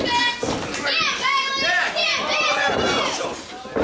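Children in the audience shouting and yelling in high-pitched voices, several calls overlapping.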